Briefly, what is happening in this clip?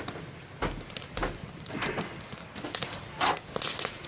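Scattered light clicks, knocks and rustles.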